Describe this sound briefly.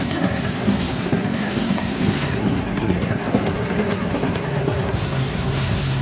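KBA Rapida 74 four-colour sheetfed offset printing press with coating unit, running steadily. It gives a loud, even mechanical drone with a constant low hum.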